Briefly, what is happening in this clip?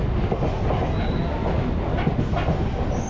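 MEMU electric multiple-unit train running at speed, heard from an open window or door: a loud, steady rumble of wheels and carriage.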